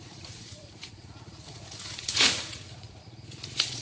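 Oil palm harvesting: a loud rustling crash about halfway through, like a cut frond or bunch coming down through the leaves, with a sharp snap near the end, over a steady low engine hum.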